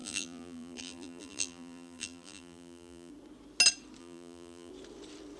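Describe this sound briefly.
Small metal tin being handled: a string of light metallic clicks and clinks.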